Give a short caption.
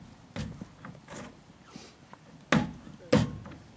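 Heavy thumps and clunks on a horse trailer while a horse is being loaded, about five in all.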